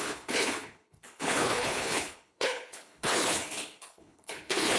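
Computerized embroidery machine stitching a design, its needle running in bursts of half a second to a second with short pauses between.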